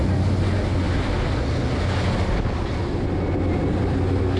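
Boat running fast across open water: a steady, low engine hum from the outboard under the rush of wind and spray against the hull.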